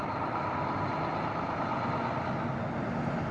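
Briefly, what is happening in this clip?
Tractor-trailers driving past: steady diesel engine and tyre noise.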